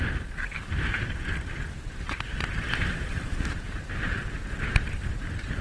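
Footsteps crunching on a rocky dirt trail at a steady walking pace, about one step every two-thirds of a second, over a low rumble of wind on the microphone. A couple of sharp clicks stand out, one about halfway and a louder one near the end.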